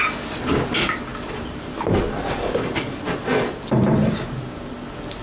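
A few short knocks and clinks as a plastic water bottle and a small drinking glass are handled and set down on a wooden table.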